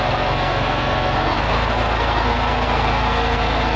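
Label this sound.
tractor engine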